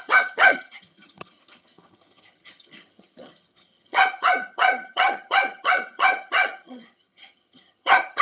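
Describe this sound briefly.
Small long-haired dog barking in quick high-pitched runs of several barks each, with short pauses between the runs: alert barking at the mail carrier outside the window.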